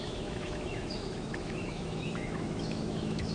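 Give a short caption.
Water sloshing and splashing as someone wades through a shallow muddy pond.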